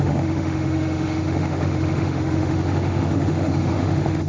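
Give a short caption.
Trolling boat's outboard motor running steadily at low speed, an even hum with no change in pitch.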